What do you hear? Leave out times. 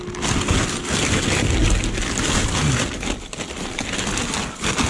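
Plastic garbage bags rustling and crinkling as gloved hands dig through them, with scattered knocks.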